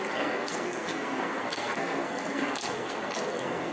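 A man chewing a mouthful of rice and fish curry with his mouth open: wet squishing and smacking with several sharp clicks, the loudest about three seconds in.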